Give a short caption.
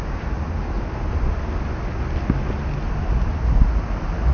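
Street traffic: a steady low rumble of passing vehicles.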